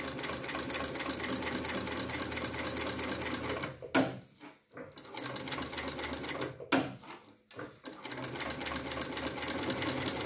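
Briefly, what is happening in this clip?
Dürkopp Adler 272 industrial lockstitch sewing machine stitching through a 3–4 mm thick leather belt: a fast, steady stitching rattle.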